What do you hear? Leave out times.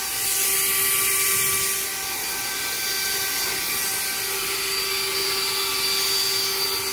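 Battery-powered leaf blower running with a steady whine over the rush of air as it blows snow off a car.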